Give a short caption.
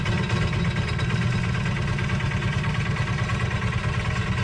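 Lister SR1 single-cylinder diesel engine of a 1979 Smalley 5 mini digger running steadily while the digger's arm and bucket dig.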